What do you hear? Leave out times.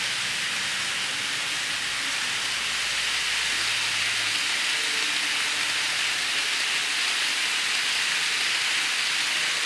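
N scale Shinkansen model train running on its track: a steady rolling hiss of small wheels and motor.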